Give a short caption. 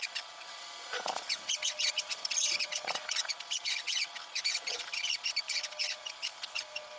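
Quick, thin clicks, taps and rubbing noises of hands working small craft pieces: a brush dabbing in a plastic paint palette and plastic garnish being handled and pressed into place. Faint steady tones run underneath.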